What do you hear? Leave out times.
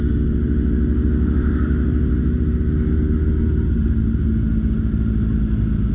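Motorcycle engine running on the move, a steady loud drone over a deep rumble.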